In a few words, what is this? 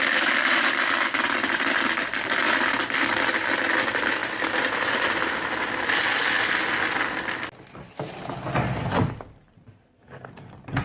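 dog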